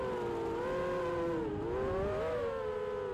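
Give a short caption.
Racing quadcopter's four Multistar Elite 2306 2150 kV brushless motors spinning 5-inch Dalprop props, heard from the camera on board: a loud whine whose pitch keeps rising and falling with the throttle.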